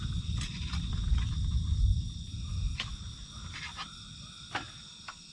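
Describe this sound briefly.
Steady chorus of night insects.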